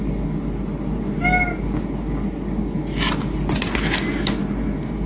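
A cat gives one short, faint meow a little under one and a half seconds in. Then tarot cards are slid and set down on a tabletop, a run of soft rustles and clicks from about three seconds in, ending in one sharper click.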